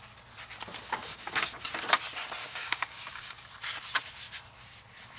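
Paper rustling and crackling as a Little Golden Book storybook page is handled and folded by hand, with a few sharper crackles about two and four seconds in.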